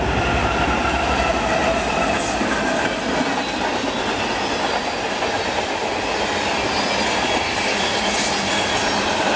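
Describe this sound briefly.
Freight train of box cars and auto racks rolling past at speed: a steady heavy rumble of steel wheels on rail with clickety-clack and scattered sharp clicks and clanks.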